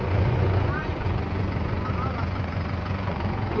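Tractor diesel engine running steadily, heard close up from the tractor itself; its low note eases a little about a second in.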